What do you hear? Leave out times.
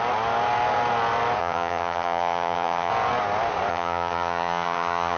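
Stihl MS 381 two-stroke chainsaw running at full throttle while ripping a large log lengthwise.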